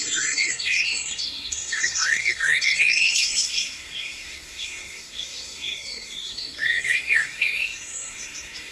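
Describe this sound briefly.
Birdsong from several birds.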